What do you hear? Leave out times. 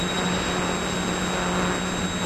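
Electric motor and propeller of a Pelikan Gama 2100 electric motor glider running under power in flight, heard from a camera mounted on the model: a steady hum with a thin high whine above it, over loud wind rush.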